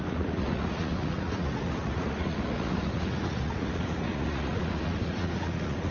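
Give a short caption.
Loaded coal train's steel-wheeled hopper cars rolling past at close range: a loud, steady rumble of wheels on rail with a running clickety-clack of the wheels over the rail joints.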